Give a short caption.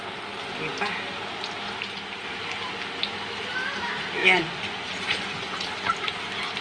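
Breaded corned beef pies frying in hot oil in a pan, with a steady sizzle. A few sharp clicks of a utensil against the pan come through it.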